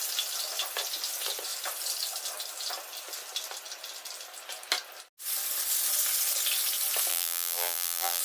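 Batter-coated chicken pieces deep-frying in hot oil: a dense crackling sizzle with a few sharp clicks. It breaks off briefly about five seconds in, then carries on steadier.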